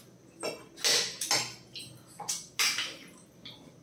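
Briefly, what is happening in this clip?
Teaspoons clinking and scraping against a steel plate and a ceramic plate as two people eat parotta in curry.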